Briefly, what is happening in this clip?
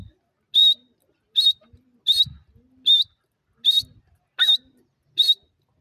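Grey francolin calling.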